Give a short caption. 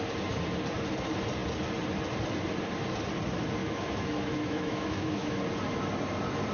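Steel coil slitting line running: a steady mechanical din of the uncoiler, feed rollers and rotary slitter knives as steel sheet unwinds and is cut into strips.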